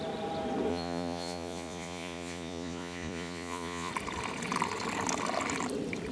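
Freshly boiled water being poured from a pot into a mug. The pouring is loudest from about four seconds in and stops abruptly about six seconds in.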